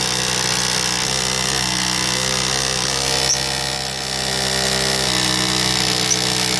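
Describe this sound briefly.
Steady electric hum from a rewired washing-machine pump and small fan running, a stack of even tones under a faint whine.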